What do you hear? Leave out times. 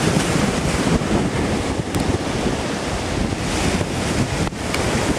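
Small waves washing onto the beach, a steady surf rush, with wind buffeting the camera microphone.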